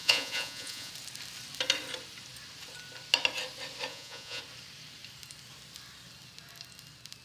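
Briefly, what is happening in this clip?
A metal spatula scrapes across a tawa griddle in about half a dozen short strokes as fried green-chickpea fritters are lifted off. Oil sizzles faintly underneath.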